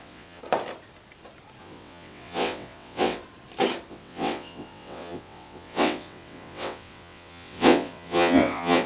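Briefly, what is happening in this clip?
Kitchen knife chopping a pile of fresh herbs and leafy greens (spinach, leek, coriander, cress, mint) on a plastic cutting board: irregular single chops.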